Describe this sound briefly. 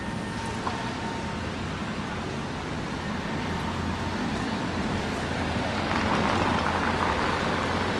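Two-car street tram rolling along street track, growing louder as it comes closer and passes.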